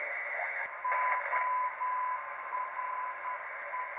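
Shortwave receiver audio from a uBitx tuned across the 80 m band in sideband mode: a steady hiss with a whistle near 1 kHz that starts about a second in and keeps cutting in and out. The whistle is interference from AM broadcast stations leaking through a receiver that has no high-pass filter on its antenna input.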